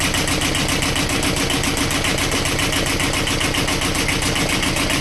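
Universal 5411 two-cylinder marine diesel engine idling steadily, heard up close in its open engine compartment. Its firing strokes make a fine, even pulse throughout.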